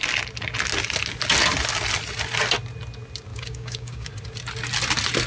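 Clear plastic kit bag crinkling as grey styrene sprues are lifted and shifted inside it. It comes in bursts, busiest in the first three seconds and again near the end.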